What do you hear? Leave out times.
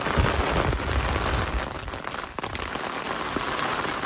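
Steady hiss of falling rain, with an uneven low rumble underneath.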